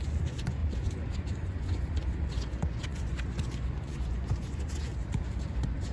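Five-a-side football in play: the ball kicked sharply twice, about two and a half and five seconds in, among lighter scuffs and footfalls, over a low steady rumble.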